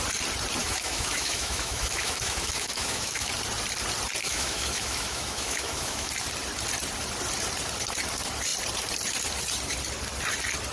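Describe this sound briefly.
Wet-weather outdoor ambience: a steady hiss with a low wind rumble on the microphone and scattered light ticks and splashes at irregular intervals.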